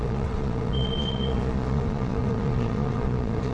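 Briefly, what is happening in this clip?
Toronto transit city bus running, heard from inside the cabin.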